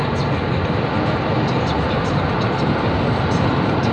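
Steady road noise of a car travelling at motorway speed, heard from inside the car: an even rush of tyre and wind noise with a low rumble underneath.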